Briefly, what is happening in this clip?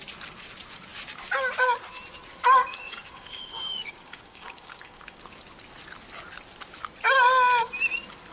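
Dogs barking and yelping in a few short, high-pitched calls.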